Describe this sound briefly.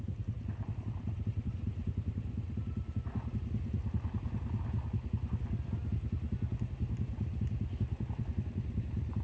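An engine idling close by, a steady low throbbing rumble.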